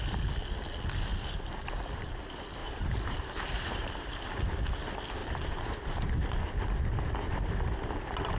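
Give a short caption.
Wind buffeting the microphone as a Trek 4500 mountain bike rolls fast down a muddy dirt road, with the tyres on the surface and the bike rattling over bumps.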